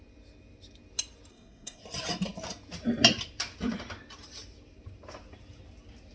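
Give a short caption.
A glass jar handled on a kitchen counter: its metal screw lid is twisted off and set down with a run of scraping clicks.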